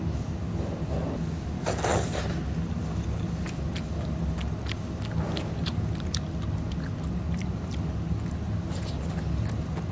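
Steady low hum with many short light clicks and clinks of metal utensils against plastic dishes, and a brief rushing noise about one and a half seconds in.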